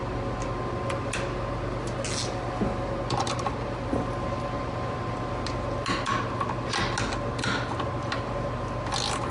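Irregular sharp metal clicks and taps of a hand wrench being worked on the 13 mm bolts of a 4L60E transmission's valve body, with a quick run of clicks about six to seven and a half seconds in. A faint steady hum runs underneath.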